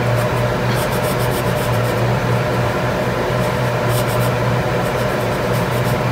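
Alcohol marker rubbing on paper in short, repeated coloring strokes, a soft scratchy sound over a steady low hum.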